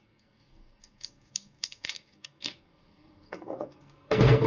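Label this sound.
salad spinner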